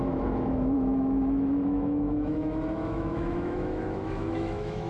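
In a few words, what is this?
race car engine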